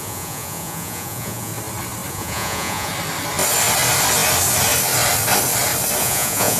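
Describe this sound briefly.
Gas welding torch hissing steadily as it welds a steel motorcycle exhaust.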